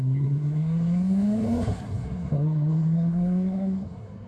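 Car engine accelerating hard away. The revs climb for about two seconds and drop with an upshift about two and a half seconds in. They climb again in the next gear, then the sound fades as the car pulls away.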